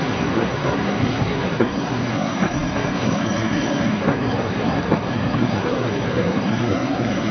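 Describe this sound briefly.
Type 923 Doctor Yellow Shinkansen inspection train rolling slowly over a level crossing, a steady rumble with its wheels squealing on and off in thin high tones.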